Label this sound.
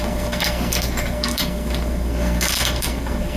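phone holder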